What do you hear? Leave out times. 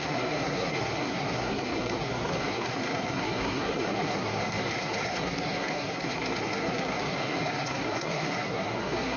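Racing kart's small engine heard close up from on board, running hard throughout with its pitch rising and falling as it speeds up on the straights and slows for the corners.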